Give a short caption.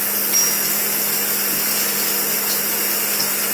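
Tap water running steadily into a bathroom sink as a blue-and-gold macaw bathes in it, over a steady low hum. A few brief sharp sounds stand out.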